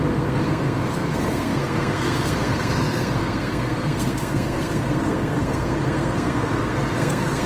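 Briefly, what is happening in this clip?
Road noise heard from inside a moving car: a steady engine hum and tyre noise.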